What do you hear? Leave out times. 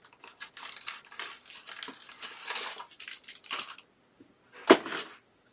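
Plastic wrapping being crinkled and crushed by hand, with irregular crackling.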